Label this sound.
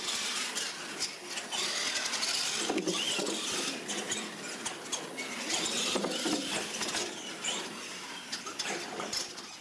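RC truck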